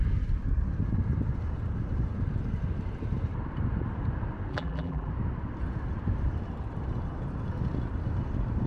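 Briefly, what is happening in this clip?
Wind buffeting the microphone over the steady noise of car traffic on an adjacent road.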